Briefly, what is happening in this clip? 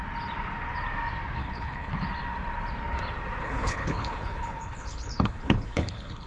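Fishing reel being cranked with a steady whine as a small freshwater drum is reeled in.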